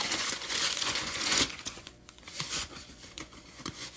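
Clear plastic packaging bag crinkling as it is pulled open, loud for about the first second and a half, then softer crinkling and rustling as the foam-wrapped lotion bottle inside is handled.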